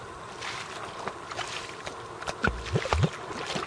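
Wet mud squelching and sloshing: a few scattered clicks, then several louder sucking squelches in the second half.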